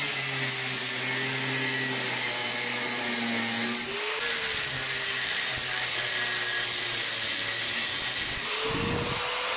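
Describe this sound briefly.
Angle grinder with an abrasive cut-off disc cutting through a cast bronze piece, the motor's pitch rising and falling as the disc bites into the metal.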